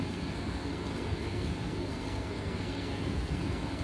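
Thunderstorm ambience: a steady low rumble under an even hiss of rain.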